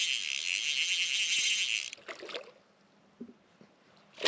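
Fly reel's drag buzzing fast and steadily as a hooked rainbow trout runs line off the spool. It cuts off abruptly about two seconds in, leaving faint splashes.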